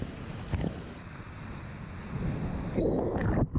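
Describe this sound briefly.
Rushing water of a waterfall and stream.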